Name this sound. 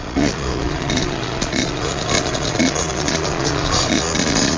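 motorcycle engine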